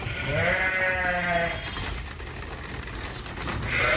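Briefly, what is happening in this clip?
Sheep and lambs bleating, about eight separate calls spread through the time, over a steady low hum.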